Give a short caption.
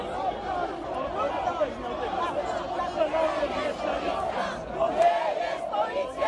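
A large crowd shouting, many voices at once and loud throughout.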